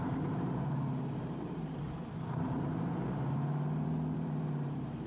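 Walter RDUL truck's eight-cylinder diesel engine running, missing on one cylinder because the two fuel lines were left off an injector. Its pitch rises briefly and settles back between three and a half and four and a half seconds in.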